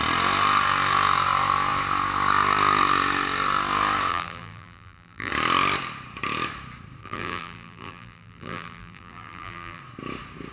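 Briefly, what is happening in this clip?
ATV engine revving in uneven bursts as the quad churns through deep mud and water, with splashing and scraping against the machine.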